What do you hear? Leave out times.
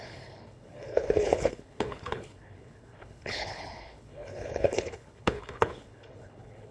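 Close-up eating sounds.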